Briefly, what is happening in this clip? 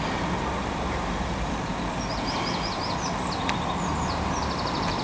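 Outdoor city ambience: a steady low rumble of distant traffic.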